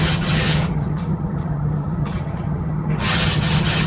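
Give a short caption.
Rapid back-and-forth hand rubbing across the fiberglass surface of a 1969 Corvette C3 hood, a scratchy hiss of quick strokes. It comes in spells.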